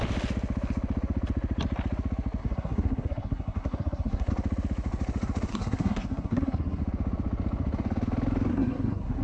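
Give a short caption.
A 450 four-stroke enduro motorcycle engine running at a steady, low pace on a rocky trail. Stones crunch under the tyres, with scattered sharp clicks of rocks being struck.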